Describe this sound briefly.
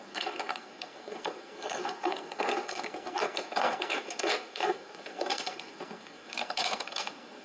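Irregular small clicks and rattles of electrical wires and wire nuts being handled and twisted together at a plastic junction box.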